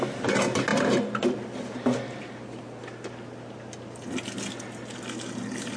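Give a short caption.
Hot cooking water poured off a pot of boiled broccoli into a stainless steel sink, the pot tipped with its lid held ajar.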